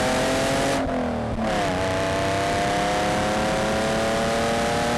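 Car engine accelerating hard, its pitch climbing steadily, dropping once at a gear change a little under two seconds in, then climbing again.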